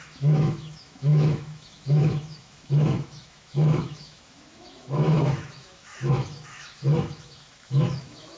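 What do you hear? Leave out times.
A lion's roaring bout.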